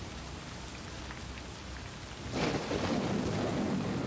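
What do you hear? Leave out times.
Rain falling during a thunderstorm, with rolling thunder.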